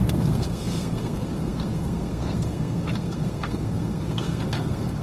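Close-miked chewing of a mouthful of Chipotle burrito bowl (rice and meat), with small wet mouth clicks scattered throughout, over a steady low hum.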